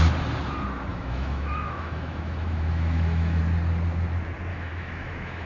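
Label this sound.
crow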